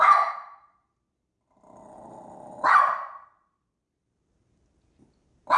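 Small dog barking three times, evenly spaced about every three seconds, with a low growl building for about a second into the second bark.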